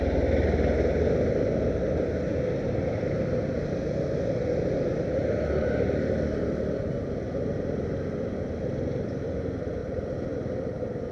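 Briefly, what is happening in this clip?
Motorcycle riding along a city street: its engine running steadily under road and wind rumble on the microphone.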